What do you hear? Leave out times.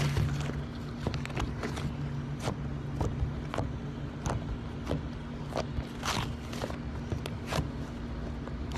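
Butter slime (glue slime kneaded with Model Magic clay) squeezed and poked by hand close to the microphone, making irregular sticky clicks and pops. A steady low hum runs underneath.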